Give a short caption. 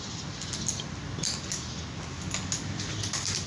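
Cat chewing food.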